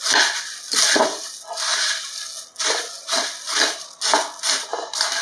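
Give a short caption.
Puffed rice and chopped vegetables being stirred and tossed with a silicone spatula in a glass bowl.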